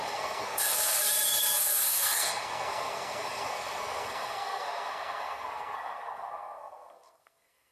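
Table saw switched on, its blade crosscutting a strip of scrap wood from about a half to two and a half seconds in, the loudest part. The saw then runs free and winds down, fading out near the end.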